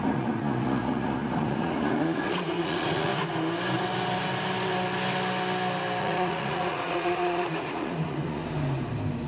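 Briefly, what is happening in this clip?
BMW E46 M3 doing a burnout.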